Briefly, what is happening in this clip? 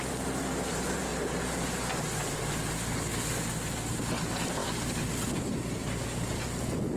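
New Holland tractor engine running under load while pulling a reversible plough through the field, with wind buffeting the microphone.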